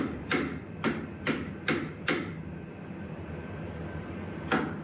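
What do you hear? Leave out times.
Hand hammer tapping red-hot steel clamped in a bench vise, flattening the curled wings of a forged dragonfly.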